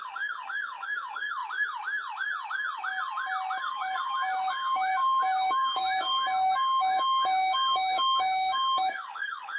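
NOAA weather alert radio receivers sounding their alert alarm, set off by the Required Weekly Test: a fast rising-and-falling siren warble about three times a second, joined about two and a half seconds in by a beep alternating between two tones. The beeping stops about eight and a half seconds in while the warble runs on.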